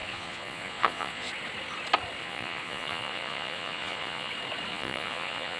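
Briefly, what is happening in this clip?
Steady running water, an even rushing sound.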